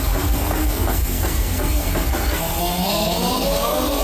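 A fairground ride's fog machine hissing out smoke over a deep, steady rumble, with a series of sharp knocks in the first half. Near the end comes a rising whine.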